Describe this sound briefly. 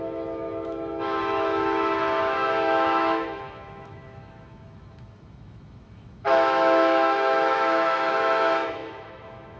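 Nathan Airchime K5LA five-chime train air horn, with a deeper-bored No. 4A bell, blown in six blasts of its chord.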